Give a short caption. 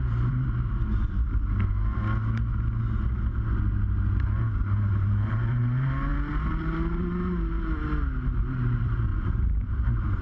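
Rotax Max 125cc two-stroke kart engine at race pace, its pitch climbing up the revs and falling back again several times as the kart accelerates out of corners and lifts for the next.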